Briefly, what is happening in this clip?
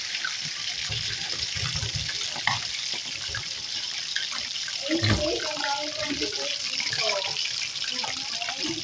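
Chicken pieces deep-frying in hot oil in a wok, giving a steady, even sizzle.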